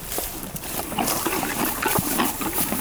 This night, we slept with the horses, on a very thick carpet of hay. On the morning, horses are near us. Your bed is very very very enviable !! So we gave the hay to the happy horses, they made a very big breakfast ! At 7 on the morning, the bell of Vatteville-La-Rue rings.
Vatteville-la-Rue, France, July 2016